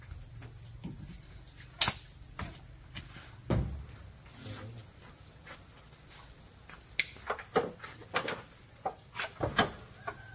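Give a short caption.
Steady high-pitched insect chirring throughout, with scattered knocks and clatters from objects being handled.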